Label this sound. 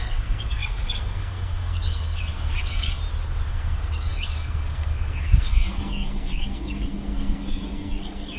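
bird call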